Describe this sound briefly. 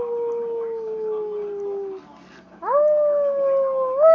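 Rottweiler howling. First come three long howls that slowly fall in pitch.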